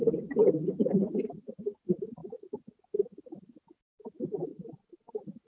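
Food processor running on a thick date and cacao mixture, a low rumbling that comes and goes in short irregular bursts as the dough has not yet formed a ball.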